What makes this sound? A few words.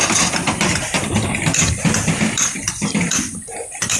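tool on rock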